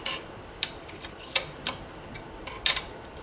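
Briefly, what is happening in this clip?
Irregular small metallic clicks and clinks of hands and screws as a test fixture is fitted and screwed down on a plug-and-socket endurance test machine. The clicks come in scattered clusters over a faint steady background.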